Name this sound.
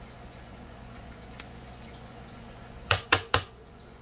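clicks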